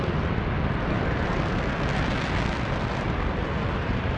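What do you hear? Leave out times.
RS-25 liquid-hydrogen/liquid-oxygen rocket engine running steadily in a ground test firing: a continuous deep roar that holds an even level, with no pauses or changes.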